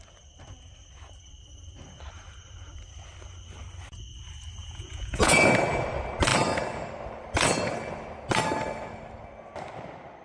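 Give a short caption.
Six handgun shots.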